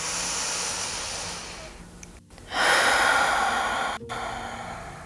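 A woman taking a deep clearing breath through the mouth: a long inhale, then about three seconds in a louder exhale that fades off.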